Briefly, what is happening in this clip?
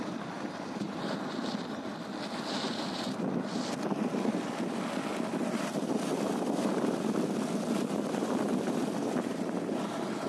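A vehicle driving steadily along an unpaved earth road: engine and tyre noise with wind buffeting the microphone.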